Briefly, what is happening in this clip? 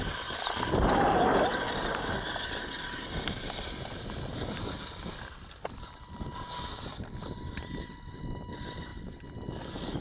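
Wind buffeting the microphone.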